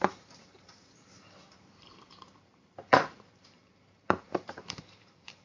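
Close-up mouth sounds of a man chewing boiled sausage (sardelka): short wet clicks and smacks, three in quick succession at the start, a louder one about three seconds in, and a quick cluster a second later.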